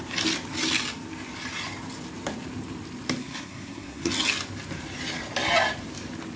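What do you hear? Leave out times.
A metal ladle stirring chana dal and chicken pieces in water in a large metal pot.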